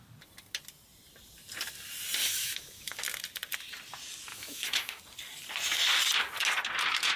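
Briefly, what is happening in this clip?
A vacuum cleaner runs with its hose in a car's footwell.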